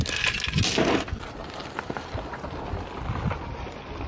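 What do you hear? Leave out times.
A steel shovel scraping into large gravel and tossing it with clinks.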